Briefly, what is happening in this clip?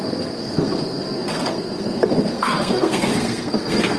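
Luge cart's wheels rolling down a concrete track: a loud, continuous rumble with a constant high whine above it and scattered clicks and knocks.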